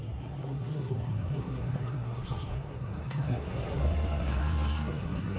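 Low rumble of a motor vehicle engine running close by. It swells louder about three and a half seconds in, then eases off near the end.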